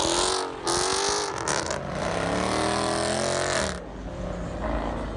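Dodge Challenger's engine revving hard with its rear tyres squealing as it spins donuts, the revs rising and falling. About four seconds in it changes abruptly to a quieter, lower engine rumble.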